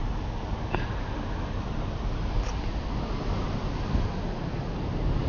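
Wind buffeting the microphone as a steady low rumble and rush, with two faint clicks about a half and two and a half seconds in.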